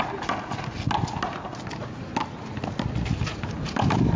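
Small rubber handball being slapped by hand and smacking off the wall and court during a rally: about half a dozen sharp, irregularly spaced smacks, with a low murmur of voices near the end.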